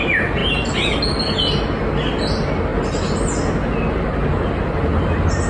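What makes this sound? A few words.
bird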